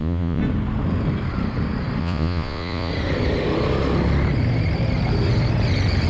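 Street traffic heard from a moving e-bike: the engines of nearby cars, a jeepney and motorcycle tricycles running in slow traffic, a steady low rumble. A faint high whine joins about halfway through.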